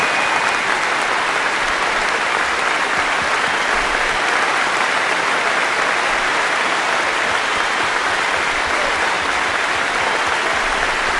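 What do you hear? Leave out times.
Large audience applauding steadily, a dense, continuous wash of clapping.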